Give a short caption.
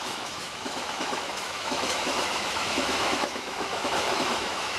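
KAI diesel locomotive hauling a passenger train passing close by.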